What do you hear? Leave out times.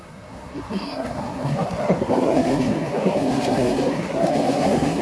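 A locomotive-hauled passenger train (a regional express of red ÖBB coaches and locomotive) running past on the near track.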